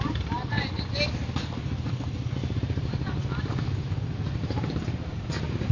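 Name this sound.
motorcycle engine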